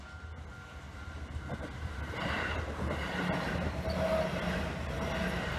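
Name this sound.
train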